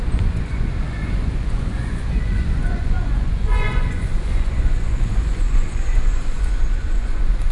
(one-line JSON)
{"title": "Ji'nan Road, Shanghai - Walking on the street", "date": "2013-12-01 12:36:00", "description": "Walking on the street, About to be completely demolished the old community, Binaural recordings, Zoom H6+ Soundman OKM II", "latitude": "31.22", "longitude": "121.48", "altitude": "10", "timezone": "Asia/Shanghai"}